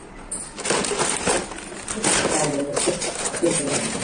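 Cardboard box and paper being handled, with rustling and a few sharp taps and knocks about one, two and three seconds in.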